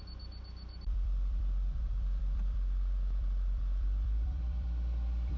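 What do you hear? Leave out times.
Excavator diesel engine running steadily.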